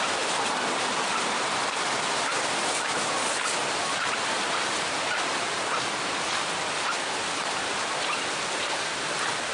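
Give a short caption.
Beach ambience: a steady rush of ocean surf.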